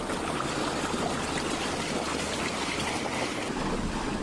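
Water rushing and splashing steadily along the hull of a skiff underway, with a low steady engine hum underneath.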